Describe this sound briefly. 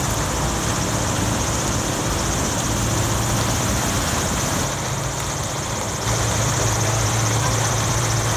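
Steady machine noise.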